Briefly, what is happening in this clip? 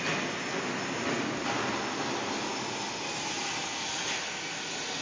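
Steady machinery noise echoing in a large metal fabrication hall.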